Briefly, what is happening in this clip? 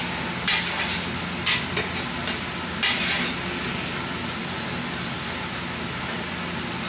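Butter and chopped green vegetables sizzling on a large flat iron griddle (tawa), with a metal spatula scraping and clacking against the griddle in quick irregular strokes.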